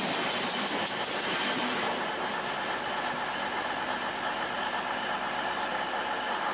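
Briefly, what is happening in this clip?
Passenger coaches of a loco-hauled train rolling past, wheels clattering on the rails.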